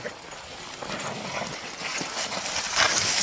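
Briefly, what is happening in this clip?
Crunching and scraping on packed snow from a small wooden dogsled pulled by two dogs, with running paws and footsteps.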